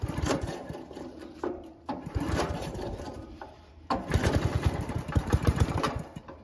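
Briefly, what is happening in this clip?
1960s Simplicity Sno-A-Way snowblower's small gasoline engine being started: several separate cranking attempts with brief firing and a short run that dies.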